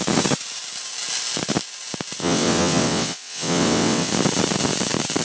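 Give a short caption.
Miniature Tesla magnifying transmitter running with its output free: a steady hissing buzz.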